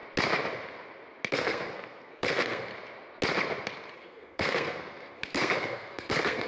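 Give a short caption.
Fireworks display: a ground-launched battery firing shot after shot.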